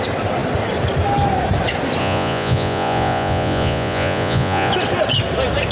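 A basketball being dribbled on a hardwood court, with scattered knocks and squeaks over the steady noise of a large arena crowd.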